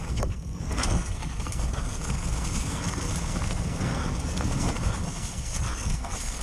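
Mountain bike riding down a rough grassy trail: steady wind buffeting on the camera microphone and rumbling of the tyres over the ground, with occasional sharp clicks and knocks from the bike rattling over bumps.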